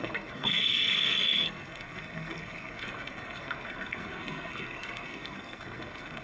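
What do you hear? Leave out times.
A scuba diver breathing through a regulator underwater.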